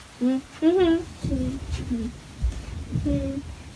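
A little girl softly humming a made-up tune in a string of short 'hmm' notes, some sliding up and down in pitch.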